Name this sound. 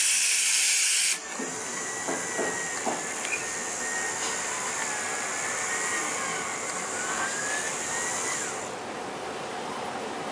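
robot arm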